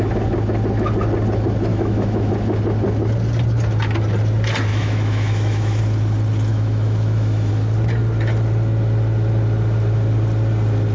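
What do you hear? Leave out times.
Hitachi ZAXIS 75UR compact excavator's diesel engine running steadily under working load, heard from inside the cab as a loud, even drone. A few brief clatters and scrapes come from the bucket working gravel and soil.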